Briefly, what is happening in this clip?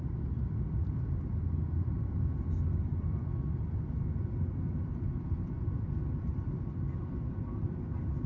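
Cabin noise of a Boeing 737 MAX 8 at takeoff thrust, heard from a window seat over the wing: the CFM LEAP-1B engines give a loud, steady rumble as the jet leaves the runway and climbs.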